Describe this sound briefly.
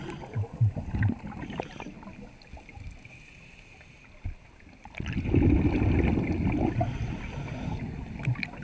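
Scuba regulator breathing heard underwater.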